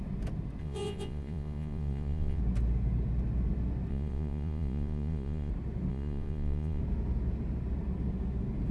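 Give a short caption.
Car engine and road rumble heard from inside the cabin while driving, with three short horn toots.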